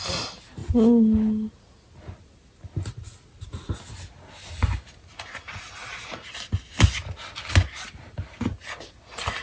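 Paper sticker sheets and a sticker book being handled on a desk: soft rustles, light taps and small clicks as a page of the book is turned. A brief hummed 'mm' comes about half a second in.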